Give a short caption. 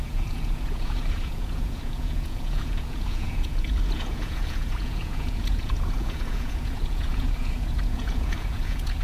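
Kayak paddle strokes, the blades dipping and dripping water in irregular splashes, over a steady low rumble and hum.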